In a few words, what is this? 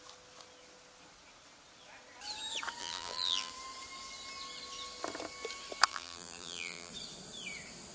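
chicken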